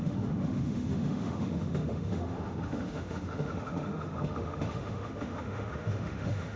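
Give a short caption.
Express train running steadily along the track, heard from inside a coach: a continuous rumble of wheels and carriage, with a faint clatter over the rail joints.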